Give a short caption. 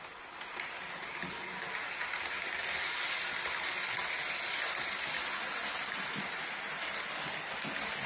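HO-scale Mehano 2-8-0 Consolidation model steam locomotive and its cars running along the track.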